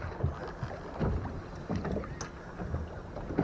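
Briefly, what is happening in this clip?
Water lapping and slapping against a small boat's hull in irregular little knocks and splashes, with light wind on the microphone.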